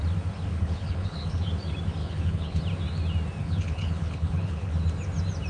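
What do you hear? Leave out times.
Steady low rumble of a distant 2TE10U diesel locomotive's 10D100 two-stroke opposed-piston engine idling, with songbirds chirping throughout.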